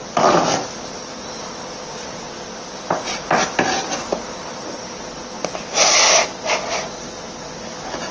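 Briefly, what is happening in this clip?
Kitchen knife chopping cucumber on a plastic cutting board.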